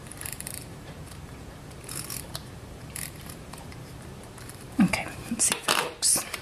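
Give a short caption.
Short, faint rasping strokes of an adhesive tape runner being drawn over paper, mixed with paper and sticker-sheet handling.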